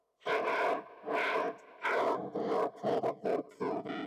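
A voice processed through the Okita, a DIY 10-band analog vocoder: robotic, buzzy speech in word-length bursts, starting about half a second in.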